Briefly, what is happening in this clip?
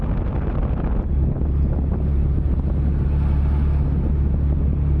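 Wind buffeting the microphone on a ride in an open-sided auto-rickshaw, over the steady low drone of its engine and road noise.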